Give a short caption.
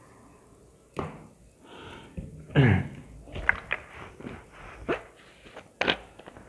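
Scattered faint knocks and thumps in a small room.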